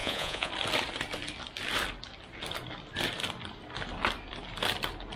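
Handling noise: irregular crinkling and rustling with scattered small crackles and scrapes, as parts and packaging are handled.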